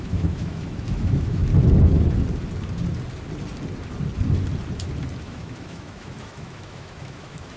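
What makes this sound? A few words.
thunderstorm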